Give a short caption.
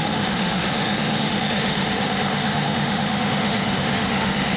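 Car engines idling.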